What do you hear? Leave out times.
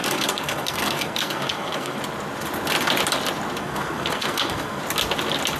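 Heavy storm rain hitting the window glass and sill in dense, irregular clicks over a steady wash of rain, swelling in surges with the gusts.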